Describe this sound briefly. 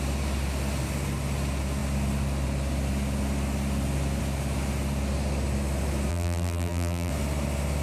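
Single-engine light aircraft's piston engine and two-blade propeller droning steadily, heard from inside the cockpit.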